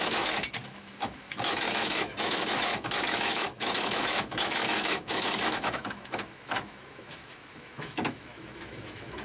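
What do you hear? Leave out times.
Tramcar running on the track.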